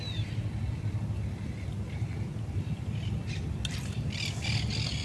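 Birds squawking and chattering outdoors, building up about four seconds in, over a steady low rumble, with a couple of sharp clicks just before.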